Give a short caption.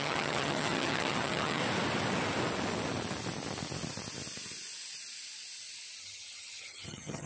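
Compressed air hissing through a car tyre's valve stem.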